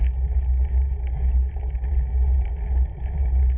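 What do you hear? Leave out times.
Fatbike ridden up a snowy trail, heard through a bike-mounted camera as a loud, steady low rumble with scattered light clicks.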